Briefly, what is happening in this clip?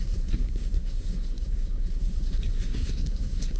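Steady low rumble of a car's idling engine heard from inside the cabin, with a few faint crinkles from a plastic food glove handling the chicken.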